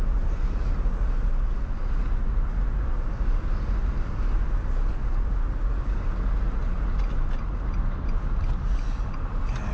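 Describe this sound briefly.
Steady wind and road noise inside a moving car with a window open: a heavy low rumble with wind buffeting, and a few faint clicks.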